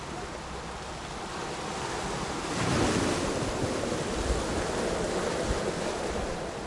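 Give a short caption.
Small waves washing in on a pebble beach.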